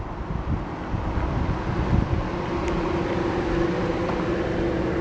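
Steady low rumble of motor vehicle noise, with a steady hum joining about two seconds in.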